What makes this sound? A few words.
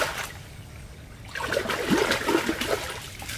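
water splashing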